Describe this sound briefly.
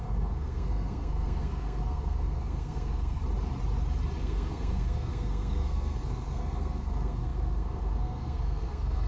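Car engine idling while stopped, heard from inside the cabin as a steady low rumble.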